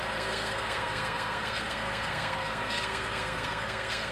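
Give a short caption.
Tractor engine running steadily while pulling a New Holland 69 small square baler, the baler's pickup and plunger working as it takes in a windrow of hay.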